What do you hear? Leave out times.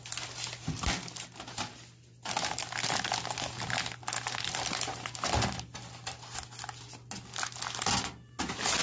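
Clear plastic wrap on a mini oven's metal baking tray and wire rack crinkling in repeated irregular bursts as the tray is handled.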